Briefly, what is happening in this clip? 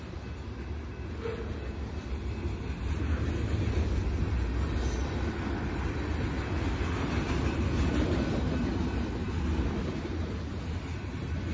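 Freight cars of a long train rolling past at close range: a steady rumble and clatter of steel wheels on the rails, swelling and easing a little as the cars go by.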